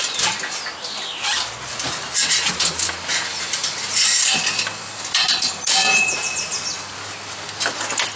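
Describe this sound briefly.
Steel chain clinking and rattling as it is wrapped around a mountain bike's front wheel and a steel bike rack, with scattered metal knocks and clicks throughout.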